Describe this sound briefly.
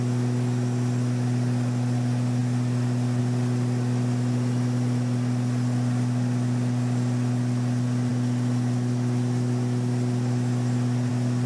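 Light aircraft engine and propeller droning inside the cabin: a loud, constant low hum that keeps one unchanging pitch throughout.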